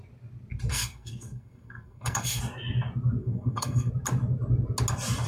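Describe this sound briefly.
Light clicks and taps of a plastic laptop being handled and turned over on a tabletop, a finger tapping on its underside.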